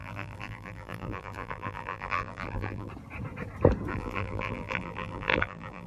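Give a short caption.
A dog panting hard, close up, in the heat after a steep, hot climb. A few sharp clicks stand out over the panting.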